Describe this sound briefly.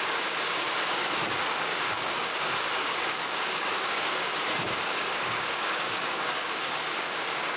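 Heavy rain drumming on a truck's roof and windshield, heard from inside the cab as a steady hiss.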